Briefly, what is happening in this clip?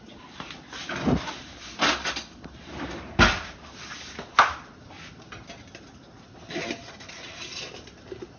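Cutlery and ceramic plates clinking and knocking on a tiled counter as food is handled, in scattered sharp taps, a few of them ringing briefly.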